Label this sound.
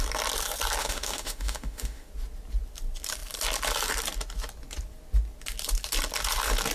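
card pack wrapper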